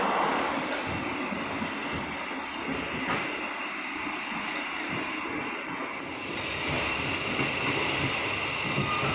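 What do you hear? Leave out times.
Steady rumble and rattle of a passenger train running on the rails, heard from inside a carriage, with a few sharp knocks along the way.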